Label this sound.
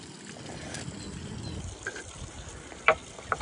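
ambience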